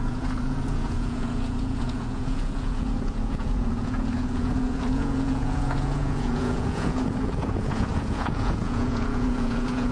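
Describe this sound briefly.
Steady running rumble heard from inside a moving vehicle, with a low wavering hum under it.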